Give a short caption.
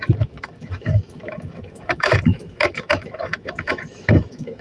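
Irregular clicks and light taps of small hard parts being handled on a workbench.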